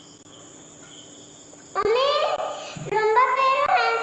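A young child's voice, starting about two seconds in and running on with drawn-out, sliding pitches, after a quiet opening that holds only a faint high steady tone.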